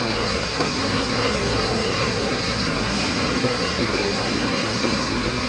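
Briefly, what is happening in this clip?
Steady hum of room ventilation, with a couple of faint clicks from a small tube cutter being turned around quarter-inch soft copper pipe.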